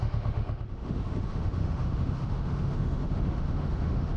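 Kawasaki Versys 650 parallel-twin engine idling with an even low pulse, then, from about a second in, running steadily as the motorcycle rides along.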